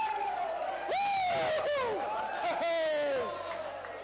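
A group of men whooping and cheering in celebration: three long, loud 'woo' shouts, each falling in pitch at its end, with several voices overlapping.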